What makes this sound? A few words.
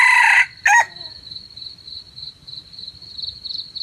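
rooster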